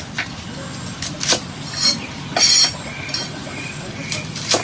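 Cleaver chopping bok choy on a wooden chopping board: a handful of separate knocks and crunches, unevenly spaced, with the loudest near the middle, while the greens are handled between cuts.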